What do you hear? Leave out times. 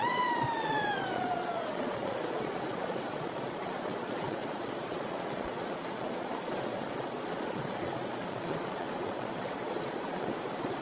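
Steady rushing, splashing water, as from waterslides and a pool.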